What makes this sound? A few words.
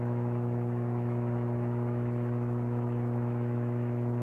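hum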